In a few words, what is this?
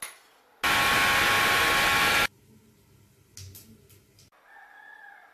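mixer grinder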